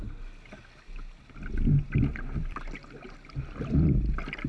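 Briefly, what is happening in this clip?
Lake water lapping and sloshing against a wakeboard and a half-submerged action camera, in uneven surges.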